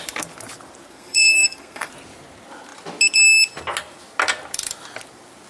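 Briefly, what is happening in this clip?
Torque wrench ratcheting wheel lug nuts down to 80 foot-pounds, in runs of quick clicks.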